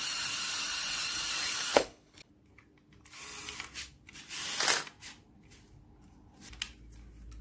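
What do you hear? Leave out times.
Small electric motors and plastic gears whining steadily as a Lego Technic model truck drives, its all-wheel drive turned by an XL motor and its steering by a servo motor.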